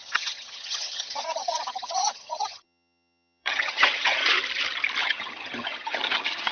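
Water trickling and splashing as small fish are rinsed in a mesh net bag in shallow water. The sound cuts out for about a second around two and a half seconds in.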